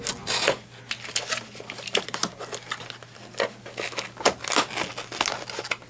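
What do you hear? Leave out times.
Packing tape on a cardboard box being pierced and torn open with a pen.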